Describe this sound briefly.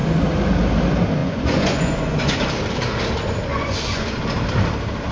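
Freightliner Condor refuse truck with an Amrep Octo automated side-loader: its engine runs steadily while the hydraulic arm grabs, lifts and dumps a trash cart and reaches for the next.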